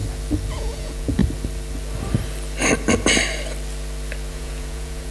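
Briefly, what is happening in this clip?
Microphone handling noise.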